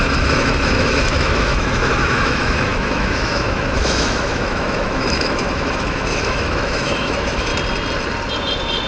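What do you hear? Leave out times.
Motorcycle riding in city traffic, heard from the bike-mounted camera.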